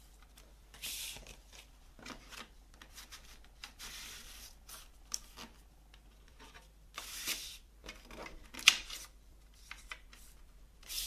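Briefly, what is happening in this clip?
Large folded paper insert rustling and crinkling as it is handled and refolded, with light clicks and taps of a plastic CD jewel case.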